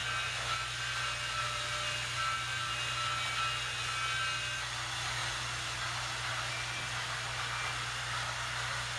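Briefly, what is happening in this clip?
Battery-powered Trackmaster toy trains running on plastic track, a steady whirring, buzzing motor noise.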